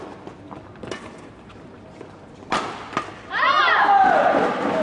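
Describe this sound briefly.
Badminton rally.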